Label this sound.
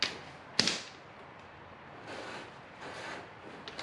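shock absorber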